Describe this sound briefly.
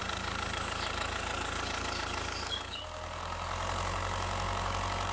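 An engine idling steadily.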